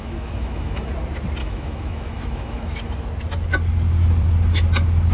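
A motor running steadily with a low hum that grows louder about two-thirds of the way in, with scattered light metallic clinks over it.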